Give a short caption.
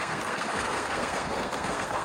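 Steady rushing noise of a vehicle on the move, peppered with many small knocks and rattles, as it goes down a steep, rough slope that jolts the camera.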